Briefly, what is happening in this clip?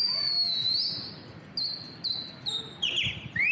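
A pigeon flyer's loud human whistles to his circling flock: a string of sharp, high whistles, some long and wavering, one falling and one rising in pitch.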